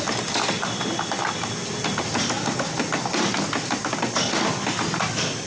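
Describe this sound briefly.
Hand wiping a dry cloth over the plastic rollers and parts inside an opened Epson L565 automatic document feeder.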